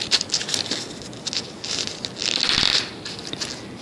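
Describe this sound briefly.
Paper pages of a spiral-bound booklet rustling and crinkling as fingers handle and leaf through them.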